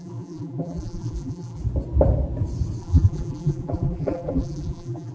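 Writing by hand: a series of short, irregular pen strokes as a word is written out.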